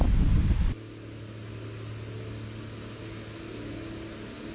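Wind buffeting the microphone as a loud, gusty low rumble. It cuts off abruptly about half a second in, leaving a much quieter steady hum with a low drone.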